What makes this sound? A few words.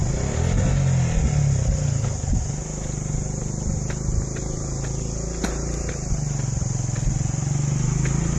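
motorcycle engine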